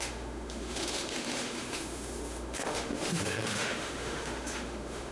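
Chiropractic neck adjustment: a single sharp crack from the cervical joints about two and a half seconds in, followed by a brief louder noise.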